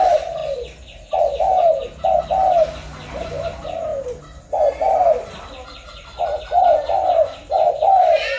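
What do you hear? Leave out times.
Spotted doves cooing over and over, a near-continuous run of low, rolling coos with a few short breaks. Fainter high chirps from small birds sound behind them.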